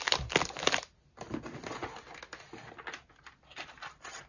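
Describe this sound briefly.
Paper and cardboard packaging crinkling and rustling as pieces are handled and pulled out of a box.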